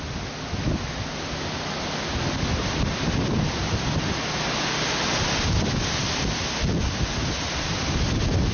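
Strong gusting wind from Hurricane Irma tossing trees, with heavy wind buffeting on the microphone. The wind swells about a third of the way in and stays strong.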